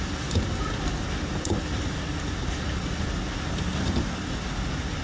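Steady low hum and background noise, with two short clicks about a half and one and a half seconds in.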